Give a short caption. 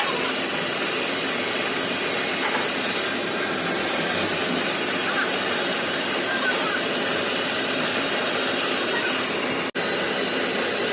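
Steady hiss, brightest in the highest range, with a few faint knocks and faint voices.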